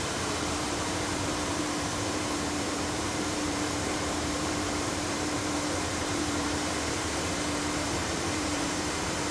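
Steady mechanical hum and hiss of distillery equipment running, with one constant low note and no distinct knocks or pours.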